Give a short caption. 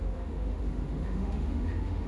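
ZiU-682V-012 trolleybus running under way with a steady low rumble and a steady electric whine, with a few knocks from the body.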